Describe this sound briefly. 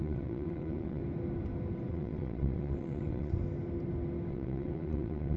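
Jet airliner cabin noise while taxiing: a steady engine hum and rumble with a constant whine on top.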